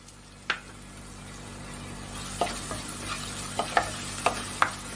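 Freshly added chopped onion frying in hot oil in a nonstick pot, the sizzle building steadily, while a cooking spoon stirs it and knocks against the pot once about a second in, then clicks against it several more times in the second half.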